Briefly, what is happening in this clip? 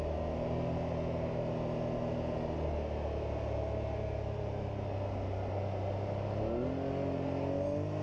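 2022 Can-Am Maverick X3 XRC Turbo RR's turbocharged three-cylinder Rotax engine running under way, heard from inside the cab. The revs rise and fall several times as the throttle is worked.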